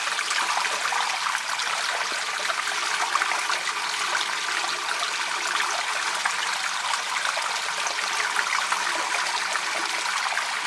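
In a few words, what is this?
pouring water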